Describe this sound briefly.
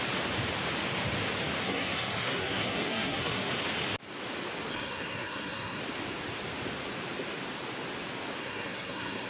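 Flash-flood torrent of muddy water rushing with stones tumbling in it, a steady, loud rush.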